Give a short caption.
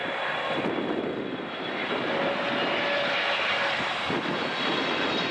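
Boeing 777 twin-engine jet airliner on final approach with gear down, its engines making a dense rumble with steady whining tones.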